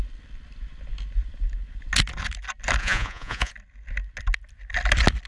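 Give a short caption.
Dirt bike engines revving up and down as the bikes climb a snowy track, the pitch rising and falling again and again.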